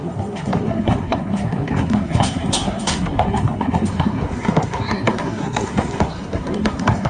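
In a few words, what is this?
wood fire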